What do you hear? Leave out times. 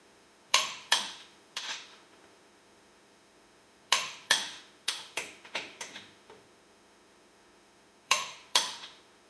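Click-type torque wrench ratcheting on the main bearing cap bolts of a small-block Chevy 350 and clicking as each bolt reaches its 50 ft-lb setting.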